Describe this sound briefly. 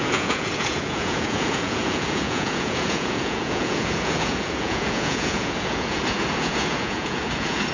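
R160B subway train with Siemens propulsion pulling out.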